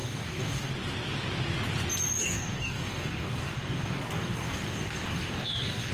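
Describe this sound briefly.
Steady street traffic noise with motorbike engines running. Scattered sharp knocks come through it, the strokes of a cleaver chopping roast pork.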